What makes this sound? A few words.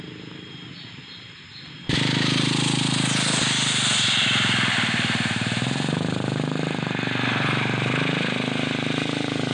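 motorcycle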